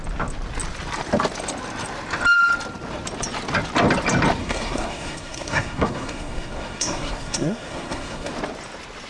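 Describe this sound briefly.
Steel tow-bar coupler being worked onto a hitch ball, metal clanking and scraping, with scattered knocks.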